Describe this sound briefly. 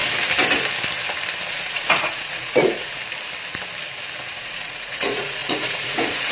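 Freshly added chopped onions sizzling in hot oil in a steel kadai, being sautéed. A metal slotted spatula stirs them, scraping and tapping against the pan with a few sharper scrapes along the way.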